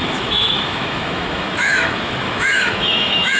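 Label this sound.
crow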